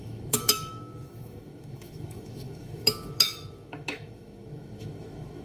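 Metal spoon clinking against a glass blender jar while kiwi flesh is scraped into it: two pairs of sharp clinks with a brief ring, about half a second in and about three seconds in.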